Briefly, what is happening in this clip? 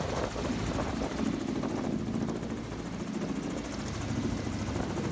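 Kamov coaxial-rotor helicopter hovering close overhead with a container slung beneath it on a long line: steady rotor and turbine noise.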